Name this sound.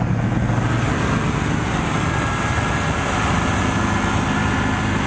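truck engine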